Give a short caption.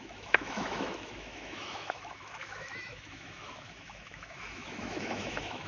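Shallow sea water lapping and swishing around a wader's legs.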